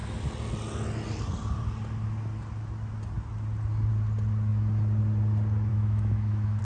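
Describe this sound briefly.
Road traffic.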